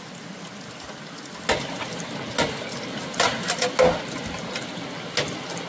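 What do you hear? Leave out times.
A series of sharp knocks, like a hand tool striking.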